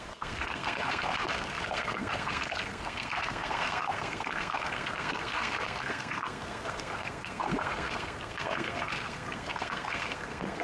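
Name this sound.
water splashing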